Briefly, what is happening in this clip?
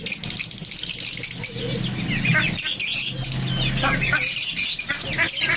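A flock of caged lovebirds chattering with rapid, high-pitched chirps and squeaks, mixed with short wing flutters.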